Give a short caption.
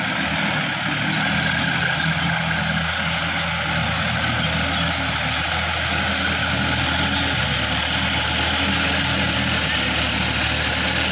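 Sonalika DI-50 RX tractor's diesel engine running steadily under load while its rear implement churns water and mud in a flooded paddy field.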